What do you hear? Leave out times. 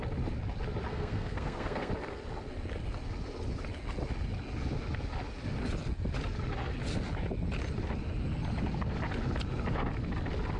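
Mountain bike descending a dirt-and-leaf trail at speed: wind buffets the handlebar-mounted microphone over tyre rumble on dirt and dry leaves, with frequent clicks and rattles from the bike over bumps.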